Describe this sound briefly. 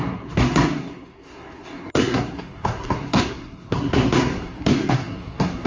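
Boxing gloves striking focus pads in quick combinations: a dozen or more sharp smacks.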